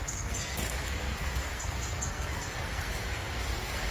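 Outdoor ambience: small birds chirping in short high notes over a gusting low rumble of wind on the microphone.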